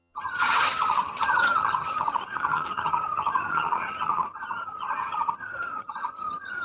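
A bird calling over and over, almost twice a second: each call a short falling whistle joined to a quick rattle, with fainter higher calls of other birds or insects behind it.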